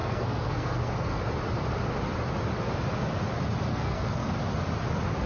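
Steady outdoor background noise: a continuous low rumble with a hiss over it, and no distinct events.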